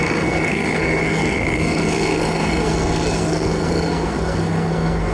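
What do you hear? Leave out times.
Dark ambient drone: a steady machine-like hum with one constant low tone under dense rumbling noise.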